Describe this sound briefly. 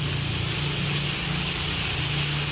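Chicken pieces frying in fat in a cast iron skillet: a steady sizzle, with a steady low hum underneath.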